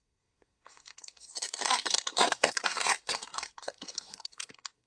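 Foil wrapper of a Panini Select basketball card pack being torn open and crinkled by hand, a dense crackle lasting about four seconds and loudest near the middle.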